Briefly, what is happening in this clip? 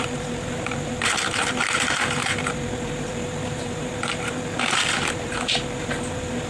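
Small plastic beads clicking and rattling against each other and the plastic tray as they are picked out and threaded onto a string, in scattered irregular clicks. A faint steady hum runs underneath.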